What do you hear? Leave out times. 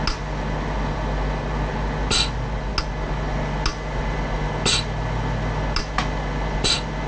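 Pneumatic dispenser clicking as a syringe of solder paste is pulsed onto circuit-board pads.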